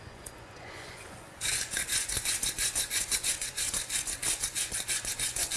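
Hand-twisted salt grinder working over a pot: a quick, even run of short grinding rasps, several a second, starting about a second in after faint room tone. It is the seasoning of the broth, about seven turns of the mill per person.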